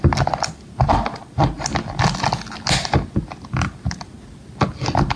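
Irregular sharp clicks and cracks of hard plastic as a Dino Gold toy dinosaur's stiff shell is wrenched and pried open by hand.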